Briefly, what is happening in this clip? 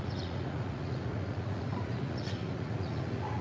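Outdoor background of a steady low hum and road noise from distant traffic, with small birds chirping on and off throughout.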